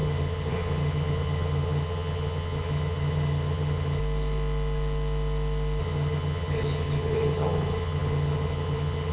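Steady electrical mains hum, a constant low buzz with several overtones.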